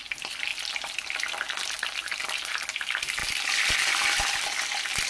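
Hot oil sizzling and crackling in a frying pan of onion and garlic. The sizzle swells louder about halfway through as halved tomatoes go into the oil, with a few soft knocks.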